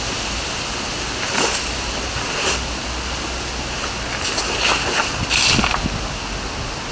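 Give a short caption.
Brief rustles and scuffs from a man's clothing and feet as he moves on leaf litter, over a steady background hiss; a few scattered rustles.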